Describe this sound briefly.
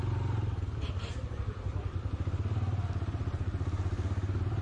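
Motorcycle engine running steadily at low road speed, heard from the rider's seat.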